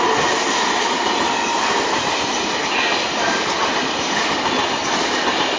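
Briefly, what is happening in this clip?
Korail Line 1 ten-car electric commuter train running past, with a steady rumble of wheels on rail and faint tones that fall slowly in pitch.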